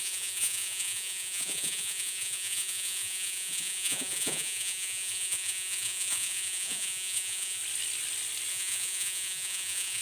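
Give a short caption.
Squid pieces sizzling in hot oil in a non-stick frying pan.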